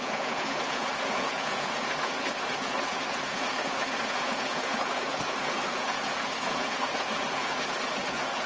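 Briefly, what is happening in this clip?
Water rushing and splashing steadily as it pours down into a flood-control catch basin.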